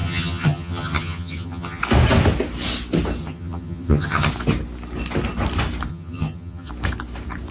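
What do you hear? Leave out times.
Cat crunching dry kibble: faint, irregular crunching and chewing, with a few louder crunches scattered through.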